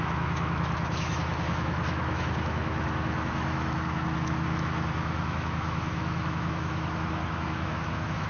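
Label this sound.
engine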